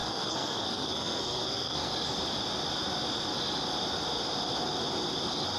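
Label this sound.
insects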